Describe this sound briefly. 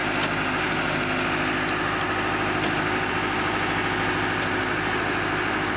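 Escorts Powertrac 4455 tractor's diesel engine running steadily at an even speed.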